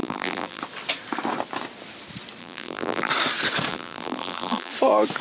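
Footsteps in fresh snow: a few faint crunches, then louder noisy bursts of breath or voice and a short exclamation near the end.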